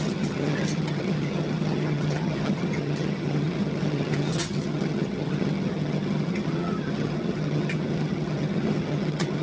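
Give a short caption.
Inside the cabin of a Boeing 737-800 taxiing: steady hum of its CFM56-7 engines and airframe.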